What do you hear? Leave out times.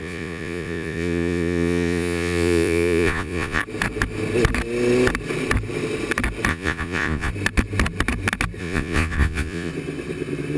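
Engine of a small caged single-seat buggy racer running under load, heard from the cockpit, its revs climbing several times as it accelerates. Frequent sharp rattles and knocks run over it.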